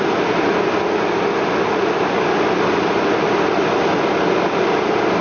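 Winnebago Revel's 13,500 BTU roof-mounted air conditioner running steadily on low cool, its blower fan pushing a loud, even rush of air.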